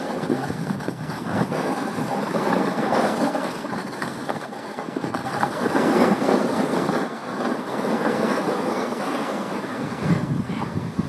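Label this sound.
snow sliding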